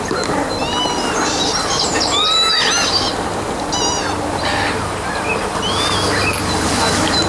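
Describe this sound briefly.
A large mixed flock of gulls and lapwings calling in flight.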